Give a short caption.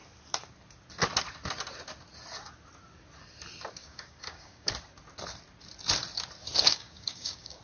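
Bamboo being worked by hand.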